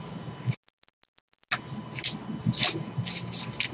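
Trading cards being handled and slid against one another: a run of short, crisp swishes and clicks. The sound drops out completely for about a second near the start.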